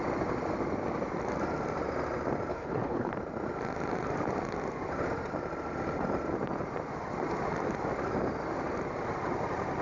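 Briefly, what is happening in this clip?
Adventure motorcycle's engine running steadily at low trail speed on a gravel dirt track, heard up close from a camera mounted on the bike. A faint higher whine comes and goes several times.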